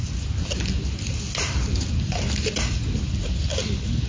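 A goat biting and crunching a raw carrot: four sharp, faint crunches about a second apart.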